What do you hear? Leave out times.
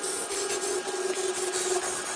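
Hand-held turning tool cutting a large block of wood spinning on a lathe: a continuous harsh scraping hiss of shavings being peeled off, broken by several short gaps.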